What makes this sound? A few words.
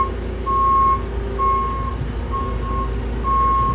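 telehandler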